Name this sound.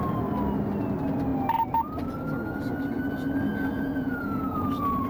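police siren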